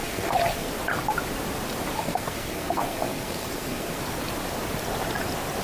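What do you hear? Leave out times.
Underwater ambience picked up through a camera housing.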